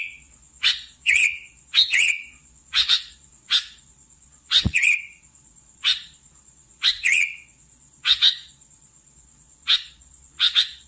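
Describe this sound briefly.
Sooty-headed bulbul (kutilang) singing.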